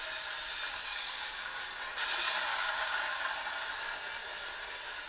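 Battery-powered Pequetren toy train running on its plastic plateway track, giving a steady whirring hiss. The hiss grows louder for about a second from around two seconds in.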